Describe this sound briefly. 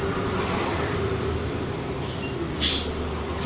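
Onboard sound of a 2007 New Flyer D40LFR diesel city bus under way: a steady engine and drivetrain drone with scattered rattles.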